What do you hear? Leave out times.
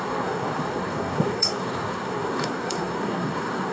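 Metal climbing gear clinking: carabiners and quickdraws on a climber's harness knocking together as he moves, in about ten sharp, scattered clicks.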